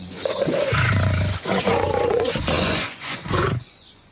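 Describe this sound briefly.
Big cat growling and roaring, with rows of quick, high falling bird chirps over the top.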